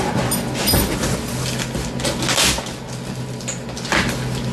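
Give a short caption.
A large cardboard shipping box being pulled and torn open by hand: an irregular run of short, sharp rustles, scrapes and rips of cardboard and packing tape.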